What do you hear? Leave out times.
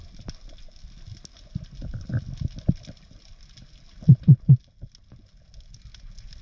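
Underwater sound heard through an action camera's waterproof housing while a diver swims with a speargun.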